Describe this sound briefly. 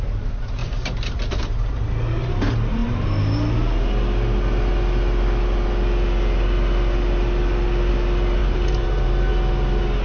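Valmet tractor's diesel engine running under load, heard from inside the cab.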